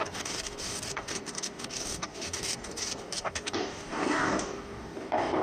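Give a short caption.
Plywood blocks hand-sanded with a sanding block.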